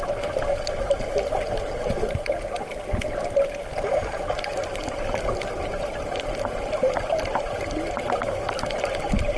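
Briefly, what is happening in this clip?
Muffled underwater sound picked up through a waterproof camera housing.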